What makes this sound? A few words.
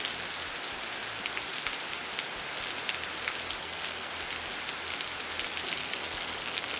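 rain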